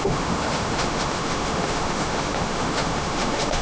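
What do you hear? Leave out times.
Fountain pen nib scratching on paper in short, irregular strokes while handwriting, faint and close.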